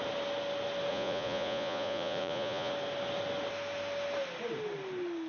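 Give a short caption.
Canister vacuum cleaner running steadily on carpet with a high motor whine.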